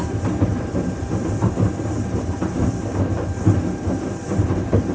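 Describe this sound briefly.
Panasonic VX6 StainMaster+ front-loading washing machine in its main wash: the drum turns with clothes and water churning and sloshing in an uneven rhythm over a faint steady whine.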